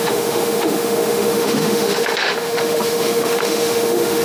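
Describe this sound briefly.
A steady mid-pitched hum, with scattered clicks, knocks and paper rustling from papers and the lectern computer being handled.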